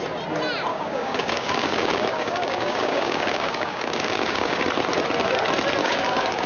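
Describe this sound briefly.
A crowd of spectators chattering while fireworks burn.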